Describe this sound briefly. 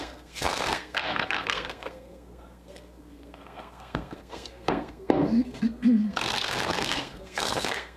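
Tarot deck being shuffled by hand: several bursts of rustling, slapping card noise.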